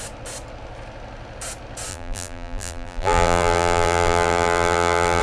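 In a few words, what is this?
hot-air dryer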